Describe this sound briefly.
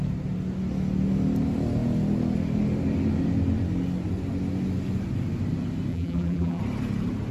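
Motor vehicle engine running close by, its pitch rising and falling, over a steady rumble of street traffic.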